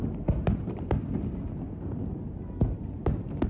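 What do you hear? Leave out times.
Fireworks display.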